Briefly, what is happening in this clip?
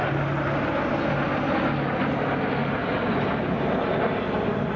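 Jet engines of a seven-ship formation of Aero L-39 Albatros jet trainers, each with a single turbofan, a loud steady rumble with a hiss as the formation climbs away.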